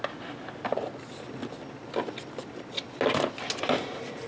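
Plastic cases of Distress Oxide ink pads clicking and clattering as their lids are shut and the pads are handled on a cutting mat: a few light clicks at first, then a quick run of louder clacks about three seconds in.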